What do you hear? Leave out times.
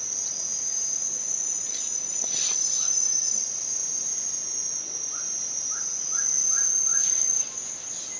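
Forest insects droning: a steady high-pitched buzz.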